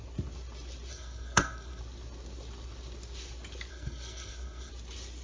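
Silicone spatula stirring and breaking up diced bacon in a nonstick frying pan, with a faint sizzle as the bacon starts to cook. One sharp knock a little over a second in, with a smaller one before it.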